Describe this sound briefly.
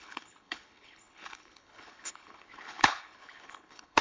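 Footsteps crunching and rustling through dry palm fronds and leaf litter.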